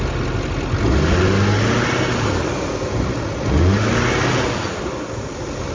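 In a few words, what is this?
diesel engine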